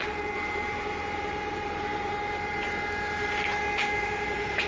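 A steady pitched hum with several overtones, broken by a few short sharp chirps or clicks, one near the start and three in the last second and a half.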